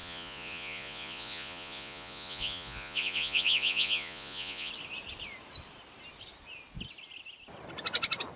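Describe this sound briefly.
A woodpecker pecking at hard wood: irregular runs of quick, sharp taps.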